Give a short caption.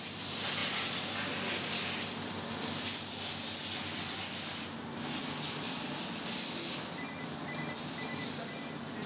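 Steady hiss of machine-shop air and equipment noise around a vertical CNC machining center, dropping away briefly a few times.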